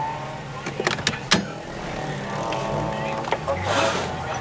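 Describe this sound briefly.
A car's SOHC engine idling, heard from inside the cabin, under people talking.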